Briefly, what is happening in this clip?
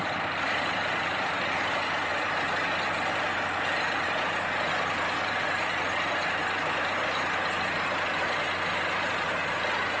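Truck-mounted borewell drilling rig running steadily: the engine and air compressor drone together with the rush of compressed air blowing water and slurry up out of the bore.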